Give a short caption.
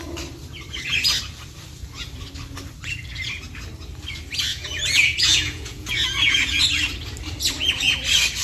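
Munia chirping.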